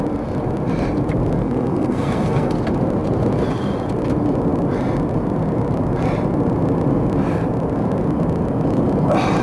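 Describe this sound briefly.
Heavy storm wind and vehicle road noise heard from inside the cabin while driving through a gustnado, with scattered sharp ticks of wind-blown material striking the vehicle.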